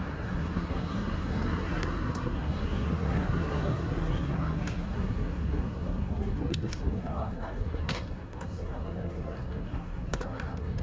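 Steady street-traffic rumble with indistinct voices in the background, and several sharp clicks from a camera gimbal's arms being handled and locked.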